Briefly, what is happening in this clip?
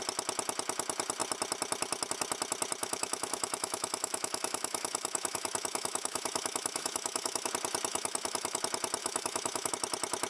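1967 Sears Suburban 10 garden tractor's 10 hp engine, cold start.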